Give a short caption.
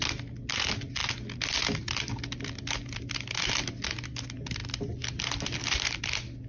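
Plastic Rubik's cube being turned fast by hand.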